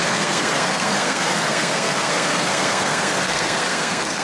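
Steady, even hiss like falling rain, fading gradually over the last second or so.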